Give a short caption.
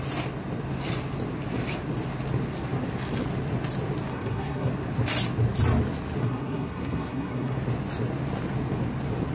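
Kitchen utensils and steel dishes clinking and knocking against each other in scattered strikes.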